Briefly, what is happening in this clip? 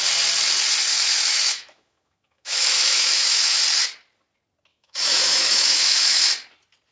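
Cordless power tool spinning out the ignition-coil hold-down bolts on a Ford 4.6 V8.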